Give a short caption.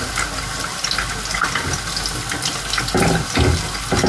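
Sweet potato fritters frying in hot oil: a steady, fine crackling sizzle.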